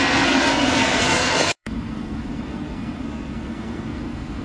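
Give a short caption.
Twin-engine jet airliner climbing out after takeoff.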